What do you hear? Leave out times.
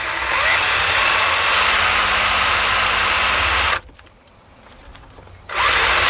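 Power drill driving a screw into wood.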